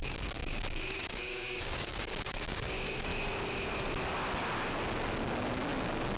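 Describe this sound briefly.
Electric motor and propeller of an FPV fixed-wing RC plane, heard close up over a constant wind rush.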